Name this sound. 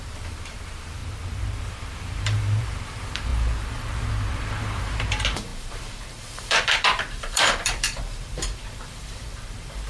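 bicycle repair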